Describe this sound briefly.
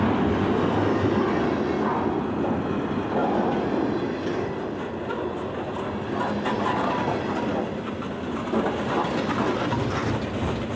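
Freight train cars, mostly tank cars, rolling past close by: a steady, loud rumble of steel wheels running on the rails.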